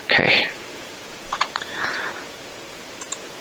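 A few faint computer mouse clicks on a near-silent line: a quick pair about one and a half seconds in and two lighter ones near the end.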